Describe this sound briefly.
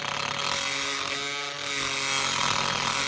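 Cordless Kobalt power tool spinning a grinding bit. It gives a short trial whir.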